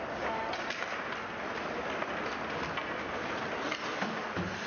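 Ice hockey play on the rink: skates scraping the ice under a steady din, with scattered sharp clacks of sticks and puck.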